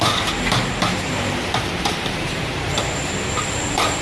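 A steel ladle clinking against steel bowls and a large steel serving pan, about five short sharp clinks, the loudest near the end, over a steady hum of street traffic.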